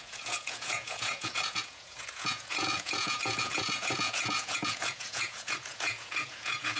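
A table knife sawing back and forth through the thick, crisp breadcrumb crust of a deep-fried bacon cordon bleu, making a rapid rasping of short strokes that grows heavier about two seconds in.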